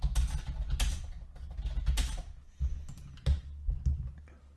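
Typing on a computer keyboard: an uneven run of key clicks.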